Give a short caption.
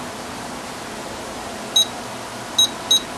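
Short high-pitched key beeps from a Futaba T14SG radio transmitter as its menu keys and touch dial are pressed.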